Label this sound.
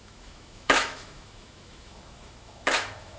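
knock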